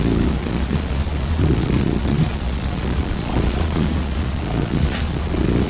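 Domestic cat purring faintly, the purr swelling and fading in a steady rhythm with its breathing.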